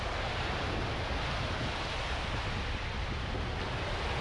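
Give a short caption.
Steady rush of wind and sea waves, with wind buffeting the microphone.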